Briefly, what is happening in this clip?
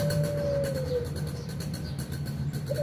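Ringneck (Barbary) dove cooing.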